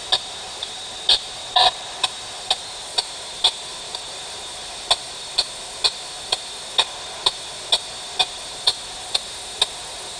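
P-SB7 spirit box sweeping radio frequencies through an external speaker: faint, irregular clicks, about one or two a second.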